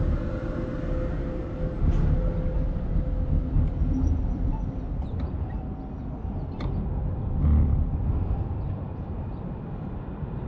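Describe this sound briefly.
Wind and road rumble from riding a bicycle, with a vehicle passing close by.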